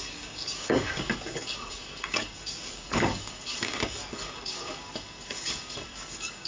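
Rotary hammer's back cover being handled and pressed onto the housing: a few scattered clicks and knocks, the loudest just after three seconds in.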